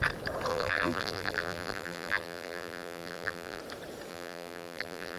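Sea water heard underwater from just below the surface: scattered sharp clicks and crackles over a faint steady hiss, busiest about half a second in, then a few isolated clicks.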